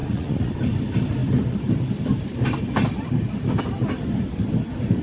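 Passenger train coach running at speed, heard from its open doorway: a steady low rumble of wheels on rails. A few sharper clacks come through near the middle as the wheels cross rail joints.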